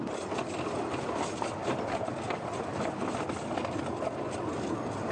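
15-inch-gauge miniature railway train running, heard from a carriage: a steady rumble of wheels on the track with many quick clicks.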